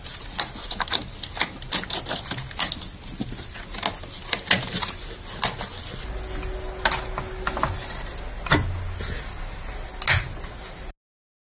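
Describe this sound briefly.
Plastic wiring-harness plugs being handled and pushed onto the BMW N52 engine's electrical connectors, including the Valvetronic motor: faint rustling of cables with scattered sharp clicks.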